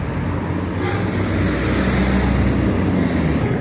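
Road traffic noise on a city street: a motor vehicle's engine and tyres passing close, swelling from about half a second in and holding steady.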